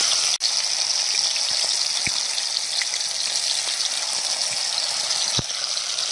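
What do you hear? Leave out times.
Spice-coated parrot fish pieces deep-frying in hot oil in a shallow iron pan: a steady, high sizzling hiss.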